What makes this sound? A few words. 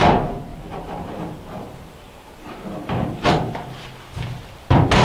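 hammer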